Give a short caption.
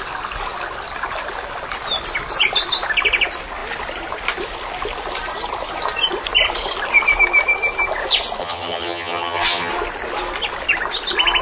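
Wild birds calling at intervals.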